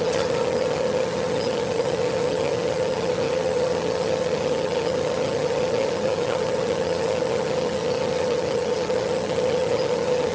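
A steady, even hum with a clear pitch that does not change.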